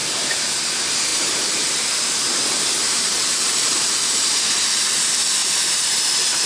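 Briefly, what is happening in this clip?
Three Shay geared steam locomotives working together, their steam hissing steadily and growing louder as they draw near and pass.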